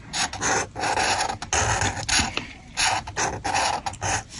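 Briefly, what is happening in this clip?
Fine-point Sharpie marker drawing on sketchbook paper: a faint, irregular run of short strokes, some drawn out and some quick dabs.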